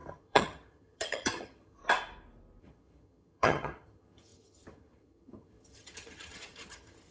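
Kitchenware being set aside: a sifter and glass bowls knocking and clinking against each other and the stone countertop, about six sharp knocks in the first half, the loudest a little past the middle. Near the end, a soft rustle of parchment paper being lifted.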